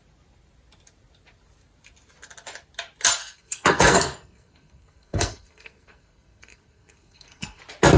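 A utility knife scraping and cutting the insulation off the end of a thin red wire against a wooden worktop: a few short, sharp scrapes and clicks after a quiet couple of seconds, then two louder clatters near the end.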